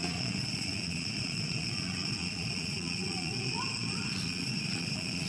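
Steady shrill insect chorus, several even high tones with no break. A couple of faint short calls rise and fall about halfway through.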